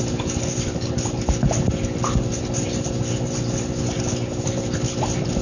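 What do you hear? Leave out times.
Steady hum of aquarium equipment, such as a pump or filter motor, with scattered sharp taps and knocks.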